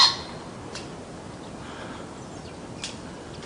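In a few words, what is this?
bird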